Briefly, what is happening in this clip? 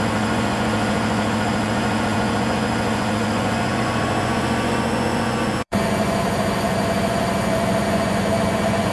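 Car engine idling steadily.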